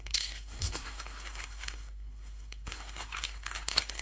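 Plastic bubble mailer being cut open with a utility knife and pulled apart: the plastic crinkles and tears in short, irregular crackling bursts.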